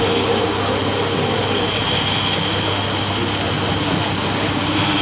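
Steady room noise, an even hiss with a constant low hum and faint steady high tones underneath, in a pause between speakers in a large hall.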